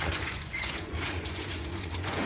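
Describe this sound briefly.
Thin plastic bag crinkling softly and irregularly as small fingers pick at its twisted, knotted top, over a steady low hum.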